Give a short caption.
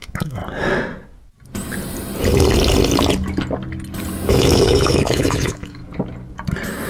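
Someone drinking from a drinking fountain.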